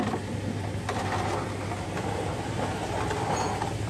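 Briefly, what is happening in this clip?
Metal clinks of a wrench working on a diesel fuel filter.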